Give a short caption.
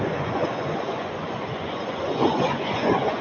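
Sea surf washing in and breaking at the shoreline, rising in two surges.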